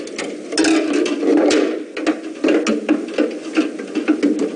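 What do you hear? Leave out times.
Electrical wire being handled and pushed into place inside a steel breaker panel: a string of irregular clicks and taps with rustling and scraping between them.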